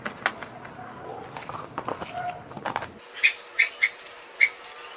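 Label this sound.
flowerpot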